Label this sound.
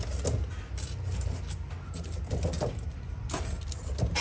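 kitchen utensils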